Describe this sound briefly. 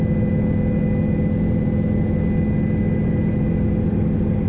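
Helicopter in flight heard from on board: steady rotor and engine noise with a strong low hum and a thin, steady high whine.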